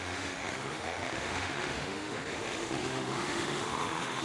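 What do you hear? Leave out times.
Several small pit bike engines racing, revving up and down with overlapping rising and falling pitch as they climb through the gears and ease off.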